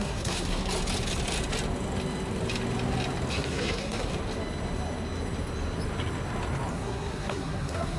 中山東路一段223巷129弄, Zhongli Dist. - The train runs through
in the Railroad Crossing, Traffic sound, The train runs through
Zoom H2n MS+XY
Zhongli District, Taoyuan City, Taiwan, 20 August 2017